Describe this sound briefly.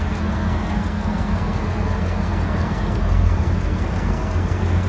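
The Ford SVT Lightning's supercharged 5.4-litre V8 idling steadily.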